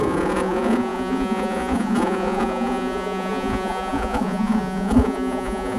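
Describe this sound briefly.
2019 Kawasaki Ninja 250's parallel-twin engine through a loud, tinny-sounding custom exhaust, pulling through the gears: the pitch climbs with the revs and drops at each upshift.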